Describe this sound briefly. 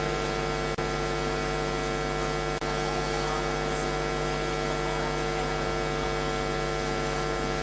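Steady electrical mains hum, a low buzz made of many steady tones.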